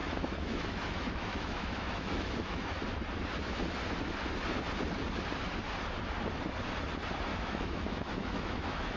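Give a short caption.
Steady rush of wind and tyre noise from a car driving on a highway.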